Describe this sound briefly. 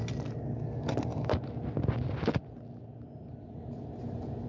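Inside an E353-series limited express electric train: a steady low hum with scattered clicks and knocks as the train pulls out along the platform.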